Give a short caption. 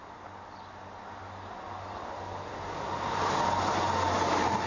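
Passenger train passing over a level crossing. It builds as it approaches.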